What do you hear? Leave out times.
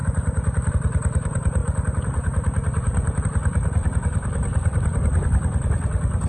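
Kubota tractor's diesel engine running steadily with a rapid, even beat that holds the same pace throughout.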